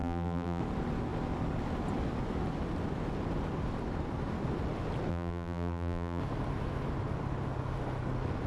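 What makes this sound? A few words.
motorcycle engine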